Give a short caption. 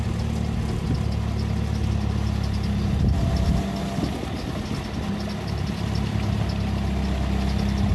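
Farm machinery engines running steadily in a flooded rice field: a Kubota rice combine harvester and a small tracked carrier hauling sacks of harvested rice.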